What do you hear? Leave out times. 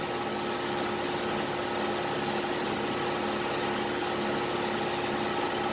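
Circular sawmill's engine running steadily at a constant speed.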